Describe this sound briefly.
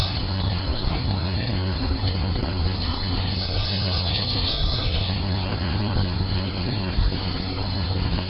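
Insects calling: a steady high-pitched trill.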